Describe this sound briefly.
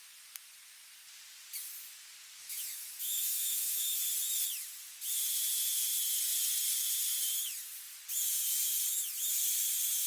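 Chainsaw cutting through a wooden fence rail.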